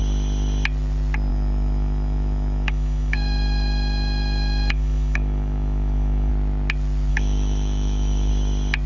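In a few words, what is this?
battery charger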